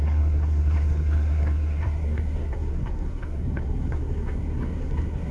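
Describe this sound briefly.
Mercedes-Benz Actros 1843 truck's diesel engine idling, heard from inside the cab as a steady low hum.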